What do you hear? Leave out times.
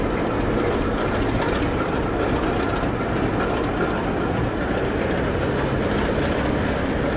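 ČD class 749 diesel locomotive 749.107, running without an exhaust silencer, rolling slowly past close by with its diesel engine running and its wheels clacking over the rail joints.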